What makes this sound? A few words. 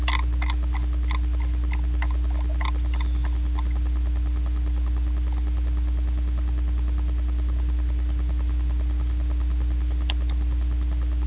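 computer keyboard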